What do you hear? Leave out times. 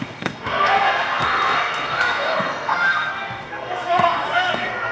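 Basketball dribbled on a hardwood gym floor, the bounces echoing in a large gym, under continuous overlapping shouting and chatter from the people in the gym.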